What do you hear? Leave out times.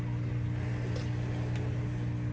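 Steady hum of an aquarium pump running, with a few faint, scattered drips and small splashes of liquid as a dose of MelaFix is poured into the tank water.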